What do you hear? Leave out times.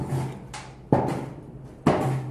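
Hardwood lump mesquite coals being pushed and scraped across a metal fire table with a rebar poker, closer around a cast iron Dutch oven.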